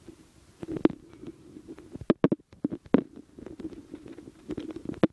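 Rumbling handling noise on the camera's microphone, with many irregular knocks and clicks, cutting out briefly twice.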